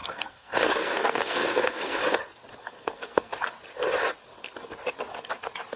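Slurping spicy instant ramen noodles from a ladle: one long slurp about half a second in lasting over a second, a shorter one near the middle, and small chewing and utensil clicks between.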